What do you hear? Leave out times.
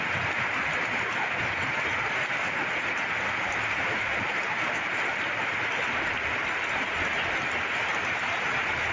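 Heavy tropical downpour: a loud, steady hiss of rain, with cars and motorbikes splashing through flood water on the street.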